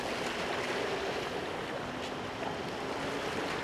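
Steady outdoor ambience of calm sea water and wind, with a faint low hum that comes and goes.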